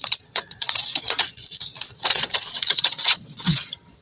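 Stiff paper tags and a small handmade paper booklet being handled and shuffled by hand: irregular clusters of crinkling and clicking that die away near the end.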